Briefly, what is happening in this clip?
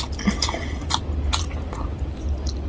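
Close-up mouth sounds of a person eating rice and tilapia fish curry by hand: chewing with many short wet clicks and smacks of the lips and mouth.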